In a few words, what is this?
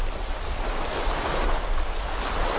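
sea waves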